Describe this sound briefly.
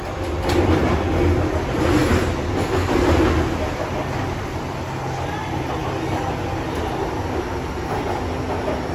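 An MTR M-train electric multiple unit running at speed, heard from inside the car by the doors.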